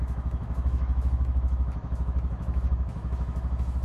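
Bajaj Pulsar N160's single-cylinder engine idling steadily with an even, pulsing beat.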